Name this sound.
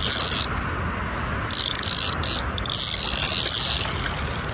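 fishing reel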